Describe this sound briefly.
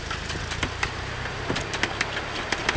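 Miniature diesel-outline locomotive's engine running with a low hum as it draws a train of small passenger carriages past, along with a run of sharp clicks from the carriage wheels going over the rail joints.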